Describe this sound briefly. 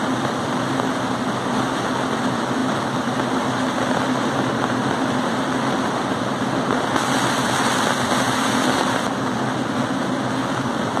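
Laser cutting machine running as it cuts laser ply.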